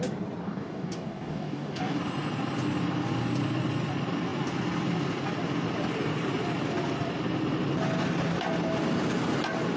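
Steady background street traffic noise, with a few light knocks and clicks.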